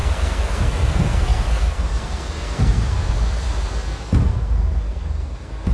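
Loud rushing floodwater with a deep rumble underneath, broken by three heavy booms in the second half.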